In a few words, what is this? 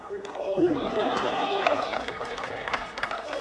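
players shouting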